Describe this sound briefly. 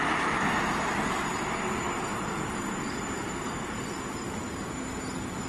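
City street traffic.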